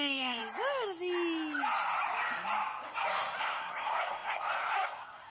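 A dog's long, drawn-out whining call that falls in pitch over about two seconds. It is followed by a few seconds of rapid, choppy excited yipping.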